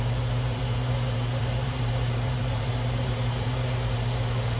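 A steady low hum with an even hiss, unchanging throughout, with no distinct events.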